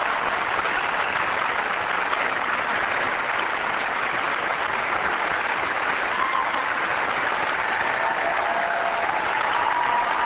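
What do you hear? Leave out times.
Large audience applauding, a steady unbroken ovation.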